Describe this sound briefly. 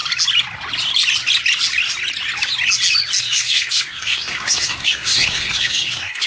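A colony of budgerigars calling all at once: a continuous, dense chatter of quick high-pitched calls overlapping without a pause.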